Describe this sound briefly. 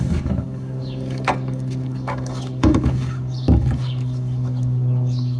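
Sharp plastic clicks and taps as the stock third brake light and its wiring connector are handled.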